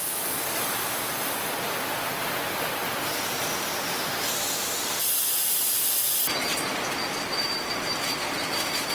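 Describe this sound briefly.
Loud, steady sugar-mill machinery noise.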